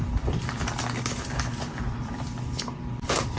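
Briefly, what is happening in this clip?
Hands handling plastic coin packaging: soft crinkling and small taps.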